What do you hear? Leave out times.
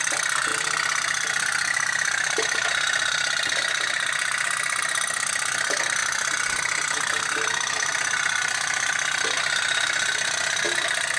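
Pot-pot toy boat's flame-heated steam engine running, its rapid popping blurring into a fast, steady putt-putt buzz with no change in level.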